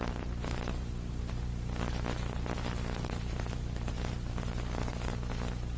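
Crackling static and hiss over a steady low hum: the noise of an old, worn videotape soundtrack, with no clear crowd or commentary above it.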